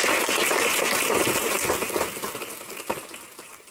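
A room full of people clapping, dying away over about two and a half seconds, then a single faint click.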